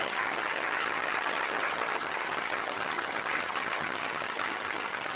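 Audience applauding a stage introduction, a steady dense clapping that eases a little toward the end.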